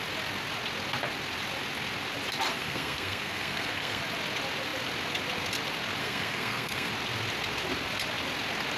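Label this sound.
voice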